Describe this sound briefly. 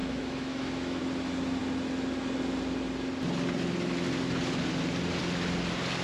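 A sailboat's engine running steadily while motor-sailing, with wind on the microphone and water rushing past the hull.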